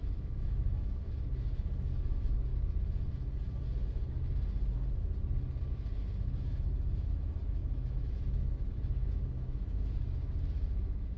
stromboli, aliscafo to salina - engine vibrations
the aliscafos are very fast, but they sound as if they would crash within the next minute